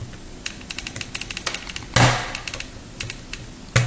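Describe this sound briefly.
Small plastic clicks and taps from a screwdriver and clips being worked onto the wheel axle of an iRobot Braava robot mop.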